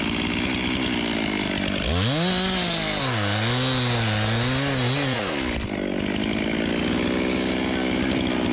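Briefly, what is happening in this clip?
Chainsaw engine running steadily with a slightly wavering pitch.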